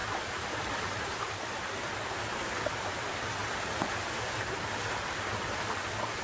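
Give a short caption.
Steady rushing of a small rocky forest stream flowing over stones.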